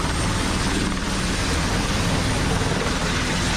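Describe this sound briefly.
Tour helicopter lifting off a helipad close by: loud, steady rotor and turbine noise as it hovers and climbs away.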